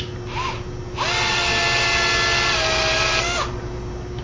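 Cordless drill running for about two and a half seconds from about a second in, tightening a nut and bolt through a PVC end cap; its whine rises as it spins up and drops a little just before it stops.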